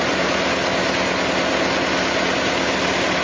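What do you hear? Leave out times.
Sawmill machinery running steadily and loudly.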